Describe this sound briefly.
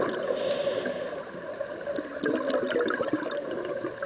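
Scuba breathing heard underwater.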